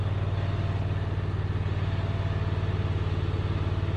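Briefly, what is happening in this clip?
Hustler zero-turn mower's engine idling steadily while it warms up: a low, even hum that doesn't change.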